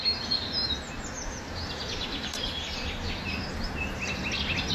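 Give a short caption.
Wild birds chirping and singing in woodland over a steady outdoor hiss, with a few sharp clicks or knocks in between.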